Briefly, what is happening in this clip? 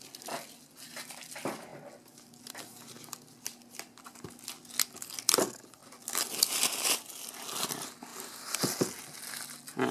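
Plastic shrink-wrap crinkling and tearing as it is peeled off a box, with irregular crackles and snaps and louder bursts of crinkling.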